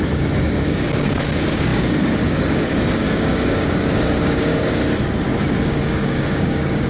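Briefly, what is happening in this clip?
Royal Enfield Continental GT motorcycle engine running at a steady low cruising speed, with wind and road noise.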